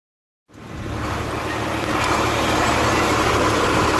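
Silence for the first moment, then a John Deere tractor's engine running steadily, heard from inside the cab as it drives across a field, slowly growing louder.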